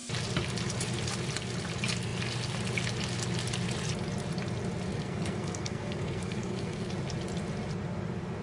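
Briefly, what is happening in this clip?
Pork belly slices frying in a pan, a steady sizzle.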